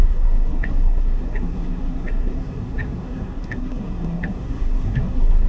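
Tesla Model Y's indicator ticking in the cabin, about three ticks every two seconds, over the steady low rumble of the car rolling on wet road.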